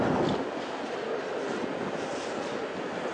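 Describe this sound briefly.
TTC streetcar running on its rails, heard from on board: steel wheels clacking repeatedly over rail joints and track crossings.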